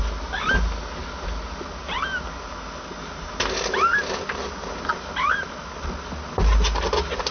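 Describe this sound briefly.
Two-week-old kittens mewing.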